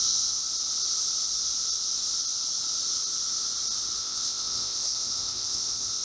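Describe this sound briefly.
Chorus of Brood X periodical cicadas: a loud, steady, high-pitched drone with a fainter, lower steady tone beneath it.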